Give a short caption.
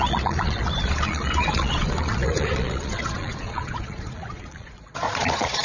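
Shallow water gurgling and trickling around a husky-type dog lying in a stream with its muzzle at the surface.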